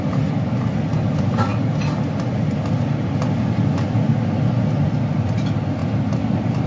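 Glutinous rice flour pancake sizzling in oil in a non-stick frying pan, a spatula pressing it flat with a few short scrapes and taps, under a loud steady low hum.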